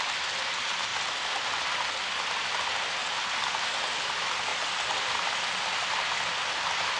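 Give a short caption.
HO-scale model freight cars rolling past on track: a steady rushing rattle of the small wheels on the rails.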